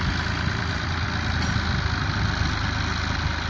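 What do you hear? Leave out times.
Fiat 480 tractor's three-cylinder diesel engine running steadily under load while pulling a plough through the soil.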